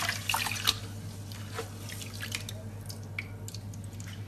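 A hand gently swishing rice grains around in water in a stainless steel saucepan, with small splashes and drips. This is the rice being rinsed to wash the starch out. The splashing is busiest in the first second or so and sparser after.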